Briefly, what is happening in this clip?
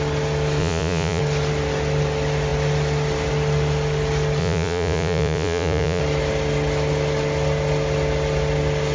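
Small boat's tiller-steered outboard motor running at a steady speed with the boat under way, an even hum that holds one pitch throughout.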